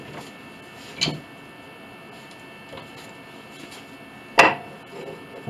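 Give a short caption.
Heavy steel C-clamps being handled and screwed down to clamp a glue-up: metal clinking and rattling of the sliding T-handles.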